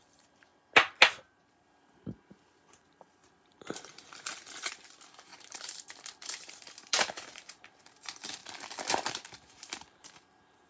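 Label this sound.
card wrapper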